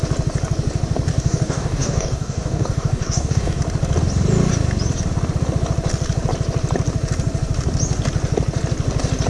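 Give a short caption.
Suzuki Skydrive Sport scooter's single-cylinder four-stroke engine running steadily while being ridden, with a rapid, even pulsing.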